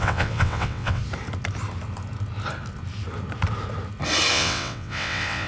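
Typing on a MacBook laptop keyboard: quick, irregular key clicks, with a brief rush of noise a little past three and a half seconds in.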